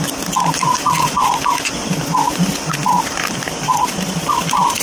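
Paper crinkling and crackling in short bursts as a sheet is creased and shaped into an origami boat by hand. A short note repeats irregularly in the background, one to three times a second.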